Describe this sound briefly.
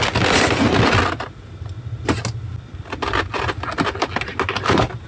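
Cardboard packaging being handled: a box and its white card inserts sliding and rustling in several long swishes, with scattered sharp taps and clicks in between.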